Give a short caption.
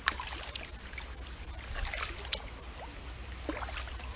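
Kayak paddle strokes in calm water: the blade dipping and pulling.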